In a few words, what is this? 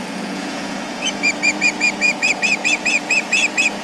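osprey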